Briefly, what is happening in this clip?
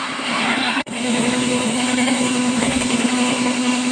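Electric jigsaw cutting plywood.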